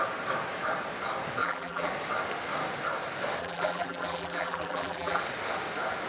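Three-rail O-gauge model train running on its track: a steady rumble with a repeating clicking rhythm about three times a second.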